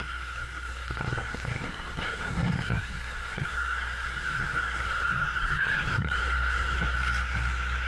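Floodwater being pushed across a wet floor with brooms: irregular swishing and splashing with scattered knocks, the loudest two thumps about five and a half seconds in. A steady high-pitched tone and a low hum run underneath.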